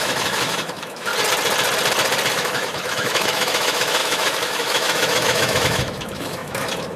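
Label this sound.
sewing machine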